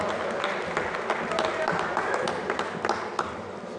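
Audience applause for a graduate crossing the stage, heard as a dozen or so separate hand claps over a light spatter, thinning out and dying away near the end. A held cheering voice trails off at the start.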